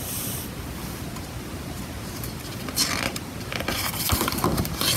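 A page of a large picture book being turned by hand: a few quick paper rustles and taps in the second half, otherwise near silence.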